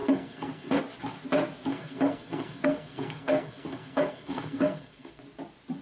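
Stainless-steel hand-crank meat mixer being turned, knocking and clanking about one and a half times a second as the paddles work through ground meat mixed with seasoning and water. The knocks grow softer near the end.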